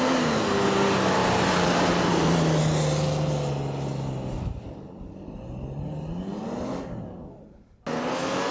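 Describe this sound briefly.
Off-road 4x4 engine revving hard while driving over desert sand dunes, its pitch rising and falling with the throttle, over a constant rushing hiss.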